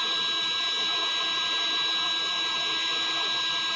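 MAF India electric heat gun running steadily: its fan blows with a constant high whine over a rush of air as it heats a plastic welding rod into a crack in the tub.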